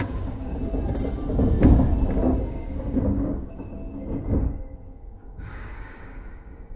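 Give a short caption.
Inside an unrenovated Osaka Metro 23 series subway car.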